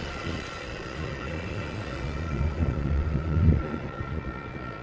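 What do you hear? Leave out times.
Train rumbling steadily.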